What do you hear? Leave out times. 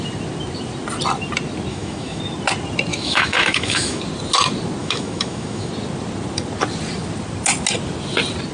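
Sharp clicks and light clinks of rear drum-brake shoes and their handbrake hardware being fitted by hand, scattered in a few short clusters with quiet stretches between.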